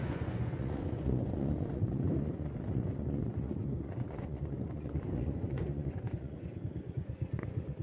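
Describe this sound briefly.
Small motorcycle engine running as the bike rides along a rough concrete lane.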